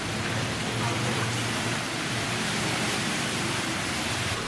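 Motorcycles riding through a flooded street: a steady rush of water splashing from the tyres over the low hum of the engines.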